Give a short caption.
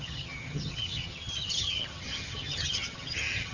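Many birds chirping and calling, short high notes coming thick and fast.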